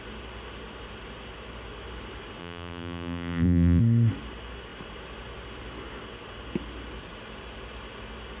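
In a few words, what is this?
humming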